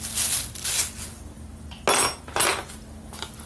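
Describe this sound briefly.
Hand-tool handling on an angle grinder.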